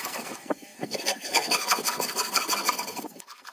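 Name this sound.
hand saw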